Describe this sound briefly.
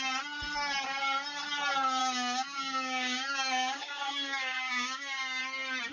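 Cordless oscillating multi-tool running steadily as its blade cuts into the wooden base of a kitchen cabinet: a buzzing tone whose pitch wavers slightly with the load.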